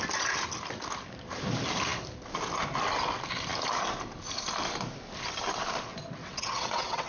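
Debris being scraped up off a hard floor by hand: a run of irregular scraping and rustling strokes.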